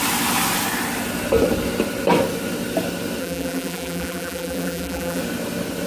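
A spatula stirring chopped banana flower in a clay pot, then a glass lid set down on the pot with a sharp clink about two seconds in, with a couple of small knocks just before. Under it runs the steady hum of an induction cooktop.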